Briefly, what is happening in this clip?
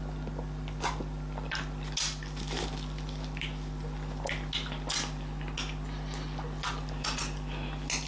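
Mouth sounds of eating fufu and okra soup by hand: short wet smacks, slurps and finger-licking, about a dozen scattered irregularly.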